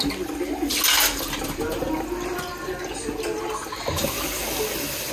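Water running from a kitchen tap into a sink as dishes are rinsed, with one sharp clatter about half a second in.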